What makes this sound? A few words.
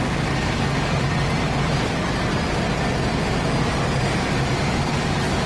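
traffic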